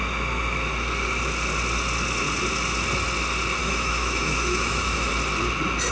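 Steady high-pitched whir of dental equipment during root canal instrumentation, holding one pitch throughout, with a single short click near the end.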